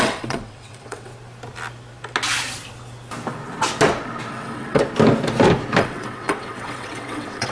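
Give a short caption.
Ceramic and plastic clicks and clinks as a mug, a coffee pod and a ceramic sugar-jar lid are handled at a pod coffee maker.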